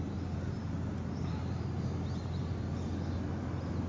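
Electric train running on the line behind, a steady low rumble, with a few faint bird chirps above it.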